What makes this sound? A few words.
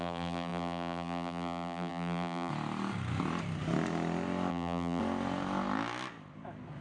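dirt bike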